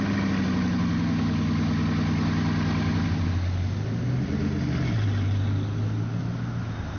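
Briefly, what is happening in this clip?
Bugatti Chiron's quad-turbo W16 engine just after start-up, running at a high idle that slowly settles lower as the car pulls away at walking pace.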